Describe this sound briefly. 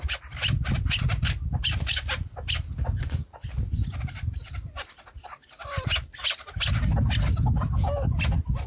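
Wind buffeting the microphone in gusts, with small ground-feeding game birds giving soft clucking calls and scratching in dry grass.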